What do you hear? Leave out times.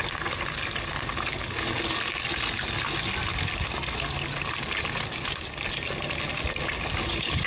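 Eggs sizzling as they fry in hot oil and garlic in a metal wok.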